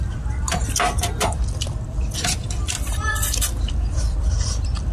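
Metal spoons clicking and clinking against a stainless steel serving tray as several people scoop food and eat, a few separate clicks about a second apart, over a low steady rumble.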